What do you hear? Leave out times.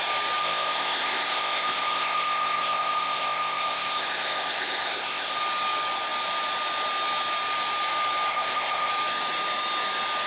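Handheld hair dryer running steadily, a rush of air with a high whine held at one pitch, drying wet acrylic paint on a canvas.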